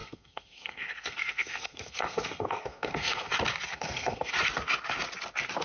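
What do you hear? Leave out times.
Plastic CD jewel case handled and opened, with scattered short clicks and knocks.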